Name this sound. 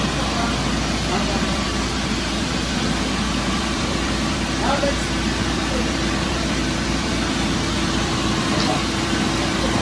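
truck engine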